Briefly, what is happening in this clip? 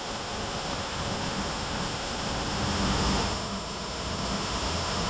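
Loud, dense wall of noise from many video soundtracks played over one another at once, so that no single sound can be picked out.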